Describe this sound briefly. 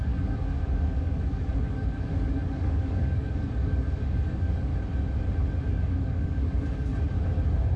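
Class 186 Bombardier TRAXX electric locomotive running under way, heard from its cab: a steady low rumble with a steady electric whine from the traction equipment over it.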